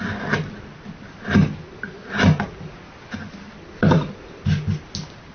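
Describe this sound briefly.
Hand carving chisel cutting into a wooden relief panel.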